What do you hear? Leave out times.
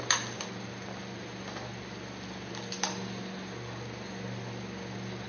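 Sharp plastic and metal clicks and clacks from an airsoft rifle being handled while its magazine, fed by an air hose, is fitted.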